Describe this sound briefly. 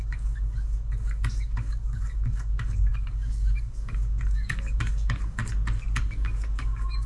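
Small clicks, rustles and short squeaks of a paper towel being rubbed over the parts inside an opened cordless jigsaw's housing, over a steady low hum.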